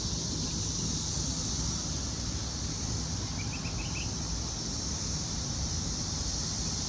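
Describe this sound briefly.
Steady high-pitched drone of a distant chorus of periodical cicadas.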